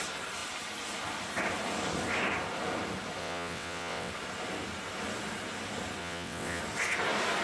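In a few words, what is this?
torch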